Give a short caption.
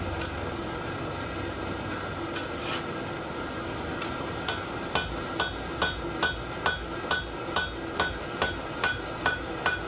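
Hand hammer striking a red-hot horseshoe on a steel anvil.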